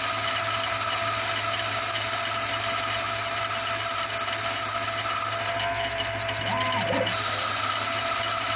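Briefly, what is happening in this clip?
Mini metal lathe converted to CNC, running its first cuts: the spindle runs with a steady whine while the tool cuts.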